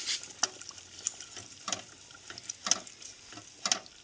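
A wooden spatula stirring thick, wet meat gravy in an aluminium pressure cooker pot. It scrapes or knocks against the pot about once a second, over a steady wet stirring noise.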